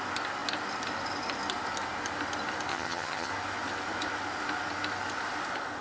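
Small 10x22 metal lathe running, its 4-jaw chuck spinning while a tap drill for an 8-32 thread, fed from the tailstock drill chuck, bores into the end of the workpiece, with many small scattered ticks. The sound drops away near the end.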